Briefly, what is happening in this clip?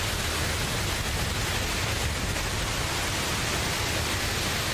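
Steady rush of a large waterfall's falling water: a loud, even noise that never lets up.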